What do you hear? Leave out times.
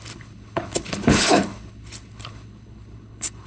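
Kitchen knife chopping green onions on a wooden cutting board.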